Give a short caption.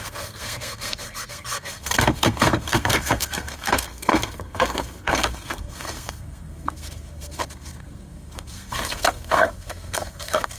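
Stiff plastic hand brush scrubbing a wet plastic scooter body panel in quick back-and-forth strokes.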